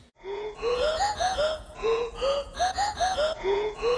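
A short, high-pitched burst of laughter repeated as a loop, each burst a run of rising then falling 'ha-ha' syllables, coming round about every second and a half. It starts about a third of a second in, after a brief silence.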